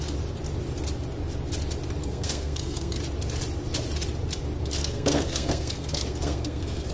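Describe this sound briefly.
Light scattered crinkles and soft clicks as hands coil a rolled filo-pastry börek on a foil-lined tray, over a low steady hum.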